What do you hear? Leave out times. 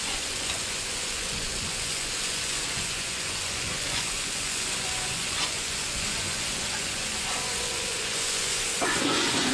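Marinated chicken pieces sizzling on a hot flat-top griddle, a steady frying hiss.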